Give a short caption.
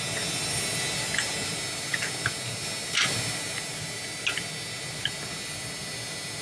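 A passport booklet being handled and its pages turned.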